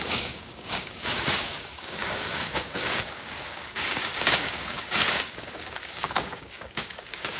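Leaves and forest undergrowth rustling and crackling as a person pushes through the brush and handles foliage, in irregular short bursts with a few louder crackles.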